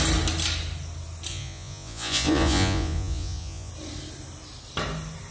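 A bird's beak tapping on window glass in quick bursts of sharp taps: a burst at the start, a louder one about two seconds in, and a single knock near the end.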